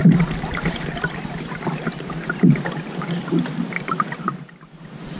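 Canoe being paddled on calm water: two paddle strokes, each with a low thud, about two and a half seconds apart, with small drips and splashes from the paddle blade in between.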